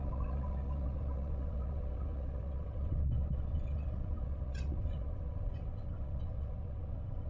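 Diesel engines of a JCB 3DX backhoe loader and a farm tractor running steadily at idle while the backhoe loads soil into the trolley, with a brief low thump about three seconds in and a sharp click near five seconds.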